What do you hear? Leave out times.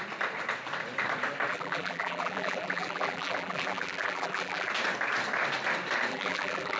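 An audience applauding steadily.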